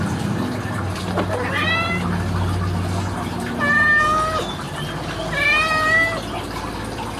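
Ragdoll cat meowing three times, about two seconds apart, the middle meow the loudest.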